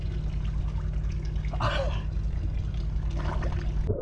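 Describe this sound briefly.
Splashing as a diver lowers himself into the water over a steady hum.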